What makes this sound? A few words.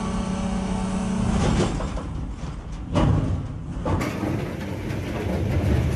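train horn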